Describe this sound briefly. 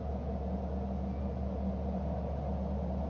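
Bald eagle calling.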